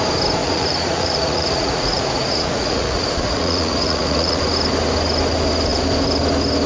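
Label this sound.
insect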